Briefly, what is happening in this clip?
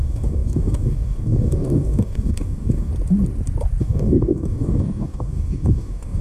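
Underwater sound picked up by a camera in a waterproof housing: a loud, muffled low rumble of water moving, with scattered faint clicks and knocks throughout.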